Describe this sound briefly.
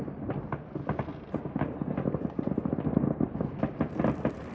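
Fireworks going off all across a town: a continuous barrage of overlapping bangs and booms.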